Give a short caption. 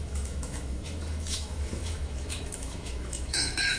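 Forks and spoons clicking and scraping on glass plates while two people eat chow mein, with wet slurping and chewing of the noodles.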